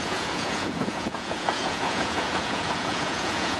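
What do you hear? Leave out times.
Electric-hauled freight train passing at speed.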